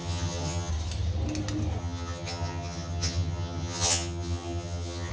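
Small clicks and scrapes of an open-face helmet's chin strap and buckle being fastened and adjusted, with one sharper click about four seconds in.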